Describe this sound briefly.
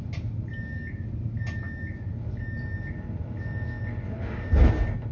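Tram door-closing warning.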